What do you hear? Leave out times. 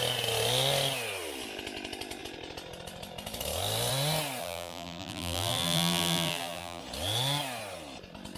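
Petrol chainsaw idling and being blipped up and down through repeated short revs.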